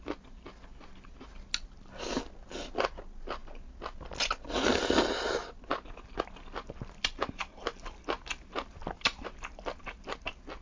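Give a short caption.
Close-miked eating of napa cabbage kimchi and thin noodles: crisp crunching and wet chewing throughout, with a few longer slurps of noodles.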